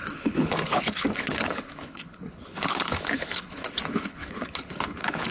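Crinkling and rustling of a plastic bag of krupuk crackers being handled, with many small clicks and crackles, thickest about three seconds in.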